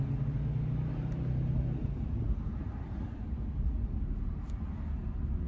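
Audi RS3's turbocharged five-cylinder engine, fitted with an Eventuri intake, heard from inside the cabin while driving. A steady engine note drops away about one and a half seconds in, leaving low engine and road rumble.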